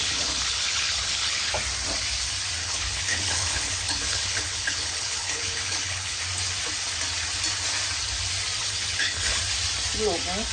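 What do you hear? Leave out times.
Marinated pork leg slices sizzling steadily as they fry in hot oil in a frying pan, with metal tongs clicking against the pan now and then as the pieces are turned.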